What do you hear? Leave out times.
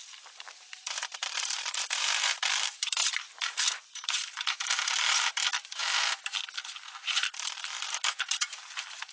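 Foundry sand being worked in a wooden molding flask.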